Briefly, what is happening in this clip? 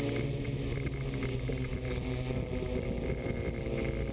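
Electric motors and propellers of an RC multicopter, heard close from its own on-board camera: a steady loud hum whose pitch rises and falls a little as the craft manoeuvres.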